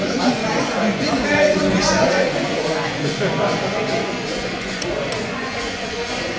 amsterdam, marnixstraat, melkweg cafe
at the melkweg cafe in the afternoon, watching the soccer wm quarterfinal with a group of dutch fans - shouts and screams of pleasure at the end of the game
city scapes international - social ambiences and topographic field recordings